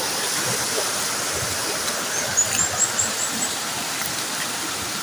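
Steady rush of falling water from a waterfall, with a short run of about seven high chirps about two and a half seconds in.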